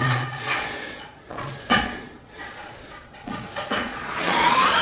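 A metal end bar of a camp stretcher knocking and clinking against the frame as it is handled and fitted: a few separate sharp knocks, then a denser scraping and rustling of the bar against the canvas near the end.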